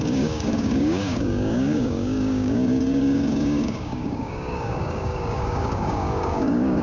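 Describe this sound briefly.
KTM enduro motorcycle engine revving up and down again and again as the rider works the throttle over obstacles.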